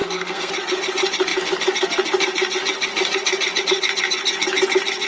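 Wire whisk beating malpua batter in a ceramic plate: a quiet, rapid, steady scraping and ticking of the wires against the plate.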